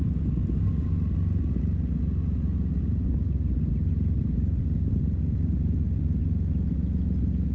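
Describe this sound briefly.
Old pickup truck engine running steadily, a low even rumble that holds at one level.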